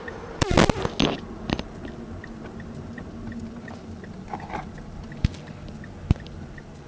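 Muffled running noise picked up by a camera mounted on the body of a moving car, with a quick burst of sharp knocks about half a second in and a few single clicks later.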